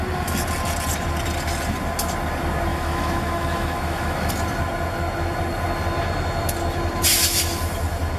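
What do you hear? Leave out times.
A string of CSX diesel-electric locomotives rolls close past, pulling tank cars, with a heavy low engine rumble.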